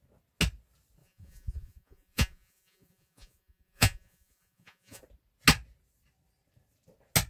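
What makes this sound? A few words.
pickaxe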